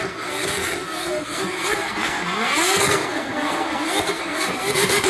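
Drift car's engine revving hard, its pitch wavering up and down as the throttle is worked, while the rear tyres skid and smoke as it circles. The revs dip and climb again about halfway through.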